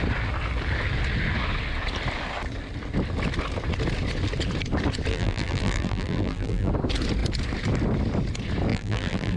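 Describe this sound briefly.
Wind buffeting a mountain biker's action-camera microphone on a moving bike, with the tyres rumbling over rock and frequent knocks and rattles from the bike.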